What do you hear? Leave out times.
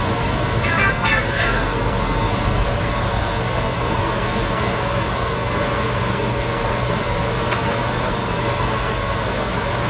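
Steady low mechanical hum.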